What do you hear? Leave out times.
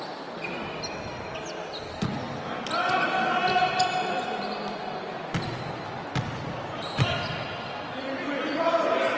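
A basketball bouncing a few times on a hardwood court, each bounce a sharp thud over the hall's steady background noise, with faint voices around it.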